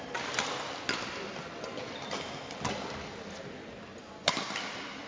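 Badminton rally: several sharp racket-on-shuttlecock hits about one to two seconds apart, the loudest a little before the end, in a large sports hall.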